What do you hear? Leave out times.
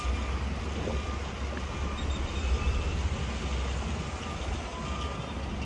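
Bulldozer's diesel engine running with a steady low rumble while a reversing alarm beeps at an even pace.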